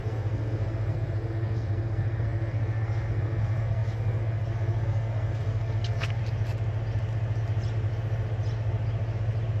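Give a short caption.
Homemade air compressor built from a refrigerator compressor motor, running with a steady low hum as it pumps air into a motorcycle tyre.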